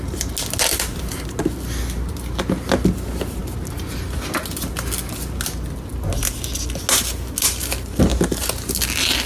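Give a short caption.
Packaging being handled and opened: plastic and cardboard crinkling and tearing, with scattered sharp clicks and knocks.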